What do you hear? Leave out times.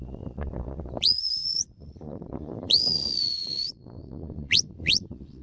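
A series of whistled commands to a working sheepdog.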